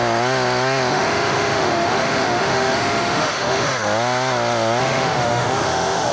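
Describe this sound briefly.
Gas chainsaw running at full throttle while cutting into a sawn log, its engine note wavering up and down as the chain loads in the cut.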